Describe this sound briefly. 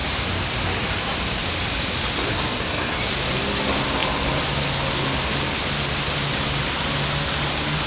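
Steady outdoor ambience.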